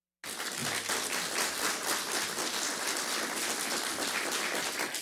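Audience applauding: dense, steady clapping that starts suddenly about half a second in.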